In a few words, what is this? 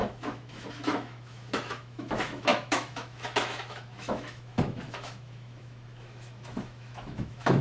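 shoe organizers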